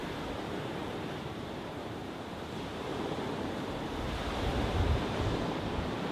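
Steady rushing of sea surf and wind, with a few dull low thumps.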